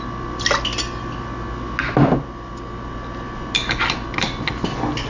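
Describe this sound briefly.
Stainless steel jigger and shaker tin clinking, and glass liquor bottles knocking on a stone counter, while spirits are measured and poured. Scattered sharp knocks.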